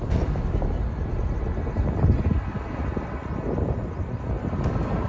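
Wind buffeting the microphone: a low, uneven rumble that swells and eases, with a couple of faint clicks.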